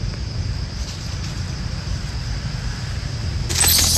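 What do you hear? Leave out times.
Steady high insect hum of the forest.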